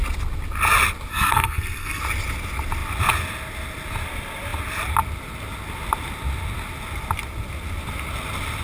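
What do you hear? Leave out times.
Wind rushing over the microphone and skis hissing across snow.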